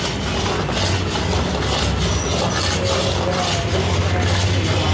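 Metal spoon stirring and scraping frothy mysore pak batter round an iron kadai, in quick strokes about twice a second, over a low steady hum.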